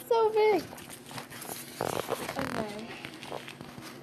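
A short high-pitched voice sound with falling pitch in the first second, then a rustle about two seconds in as a toy doll's disposable diaper is handled.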